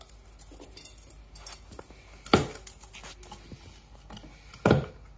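Wooden puzzle toy being worked by a conure's beak and feet: light clicks and scratches on the wood, with two loud wooden knocks about two and a half and four and a half seconds in.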